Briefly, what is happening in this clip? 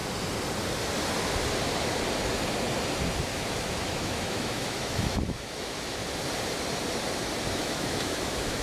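Heavy, wind-driven rain pouring down steadily during a severe thunderstorm, with gusting wind.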